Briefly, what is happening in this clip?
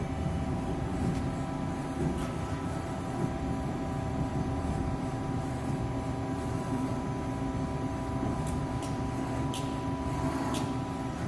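Steady hum of idling machinery: several steady tones over a low rumble, with a few faint clicks scattered through it and no punching strokes.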